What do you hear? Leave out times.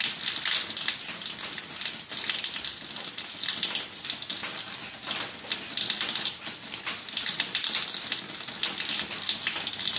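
Water from a spout (pancuran) pouring and splashing into water-filled tubs: a steady hiss of falling water broken by many small irregular splashes and drips.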